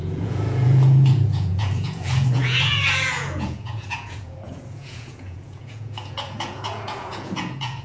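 A cat giving a low, drawn-out growling moan, with a higher wavering yowl about two and a half seconds in, as it is held down and mounted by a small dog. In the second half come light clicks and scuffling on the hard floor.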